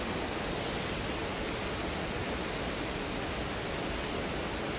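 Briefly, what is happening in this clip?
Floodwater pouring through a large river dam's open spillway gates and churning in the river below: a loud, steady roar of rushing water from a flood release after heavy rain.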